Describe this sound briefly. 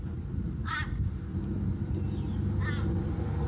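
A crow calling outdoors.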